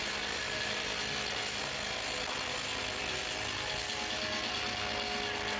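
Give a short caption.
Live rock band and crowd at a loud concert, recorded on an overloaded handheld camera microphone: a dense, distorted, unbroken wall of sustained guitar chords and cymbals, with a few held notes running through it.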